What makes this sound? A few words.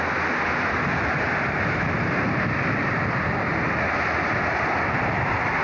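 train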